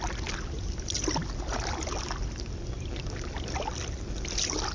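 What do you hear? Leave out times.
Kayak paddle strokes in icy lake water.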